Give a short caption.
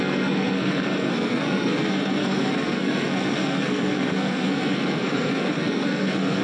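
Fire engine's pump running steadily under load, a constant engine drone mixed with the rush of a fire hose spraying water onto a truck.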